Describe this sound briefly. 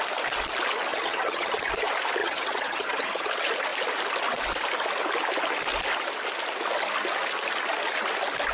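Steady rushing and trickling of flowing stream water.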